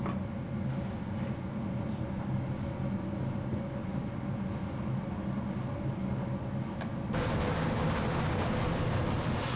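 A steady machine hum, then, about two-thirds of the way in, a sudden louder hiss and dense crackle of candy syrup boiling hard in a pan, cooked down and ready to pour onto the cooling plate.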